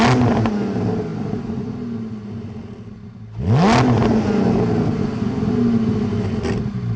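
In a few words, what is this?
car exhaust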